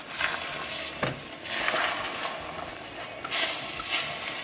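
Beaten eggs cooking in a hot stainless steel frying pan while wooden chopsticks push them around, with a faint hiss and a couple of light taps of the chopsticks against the pan, one near the start and one about a second in.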